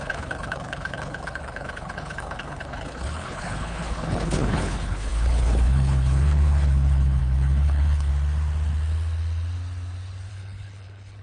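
Mercedes 290 GD's five-cylinder diesel engine driving through deep snow. Its low steady note grows louder as it comes past, is loudest about halfway through, then fades as the vehicle pulls away.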